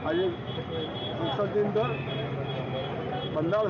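A man speaking in short phrases with brief pauses, over a steady background hum.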